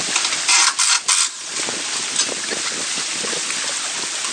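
A handheld cordless power tool run in three short trigger bursts about a second in, over a steady rush of water and wind noise.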